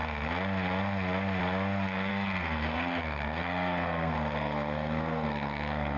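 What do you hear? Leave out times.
Extra 330 model aerobatic plane's engine running, heard close up from a camera on the fuselage, steady with a rush of air, its pitch dipping and coming back up several times as the throttle is eased back and opened again through the manoeuvres.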